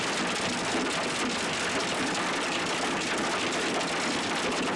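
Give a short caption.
Dime-sized hail mixed with rain pelting the car's roof and windows, heard from inside the car: a dense, steady clatter of countless small hits.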